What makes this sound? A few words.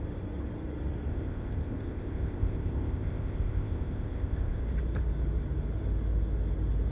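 background noise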